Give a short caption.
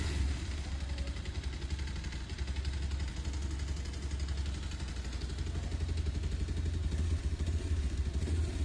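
Bajaj Pulsar 220F BS6's single-cylinder engine running steadily, heard at the silencer.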